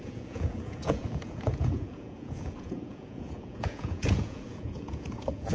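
Cardboard shipping box being handled and cut open: flaps pulled and scraped, a small cutter run along the packing tape, with many sharp clicks and several heavier thumps against the box.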